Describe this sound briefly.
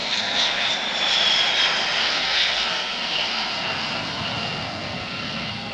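Twin-engine F-15 fighter jets at takeoff power: a steady, more distant jet noise.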